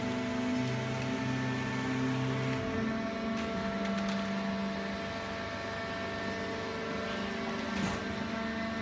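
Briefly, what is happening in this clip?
Fully automatic horizontal hydraulic baler running: a steady hum from its hydraulic pump and motor, whose tones step in pitch as the load changes, with scattered cracks from the waste paper and cardboard being pressed.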